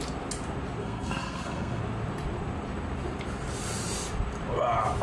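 A man eating chicken curry and rice: faint eating and mouth sounds with a few small clicks, then a short vocal sound about four and a half seconds in, which is the loudest part.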